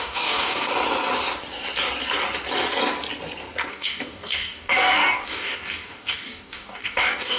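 A person slurping instant noodles in tomato broth. One long slurp comes about half a second in and shorter slurps come near three, five and seven seconds in, with chewing and small clicks between them.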